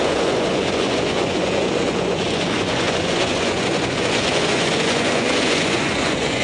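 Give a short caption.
Honda CBR954RR's inline-four sportbike engine pulling hard at high revs, with faint rising pitch as it accelerates.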